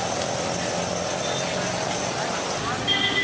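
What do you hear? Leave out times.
Busy street traffic with motor vehicles running past and a steady din of voices.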